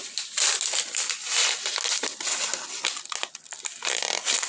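Paper instant-oatmeal packet crinkling in the hands as it is handled and torn open, a rapid irregular crackle of paper.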